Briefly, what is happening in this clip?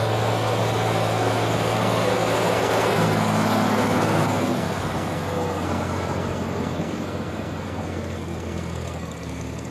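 Ford 3610 tractor's three-cylinder diesel engine running steadily under load as it pulls a loaded sugarcane trolley through mud.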